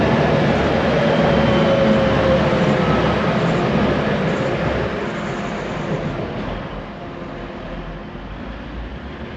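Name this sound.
train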